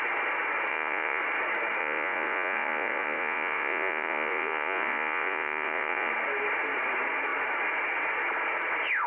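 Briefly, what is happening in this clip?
Icom IC-R8500 communications receiver in upper sideband on the 10-metre amateur band: a steady hiss of band noise, with a weak sideband voice under it that the listener takes for a Japanese amateur (JA) station.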